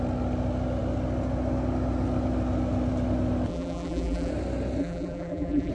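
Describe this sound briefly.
A tractor's diesel engine and the wheat thresher it drives run together at a steady working speed, a continuous mechanical hum with a strong steady tone.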